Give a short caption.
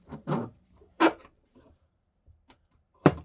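Bench vise and knife parts being handled.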